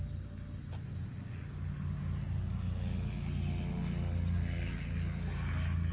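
Light single-engine propeller plane's piston engine running at low power as it taxis along the runway. It grows louder about halfway through as it passes, then eases near the end.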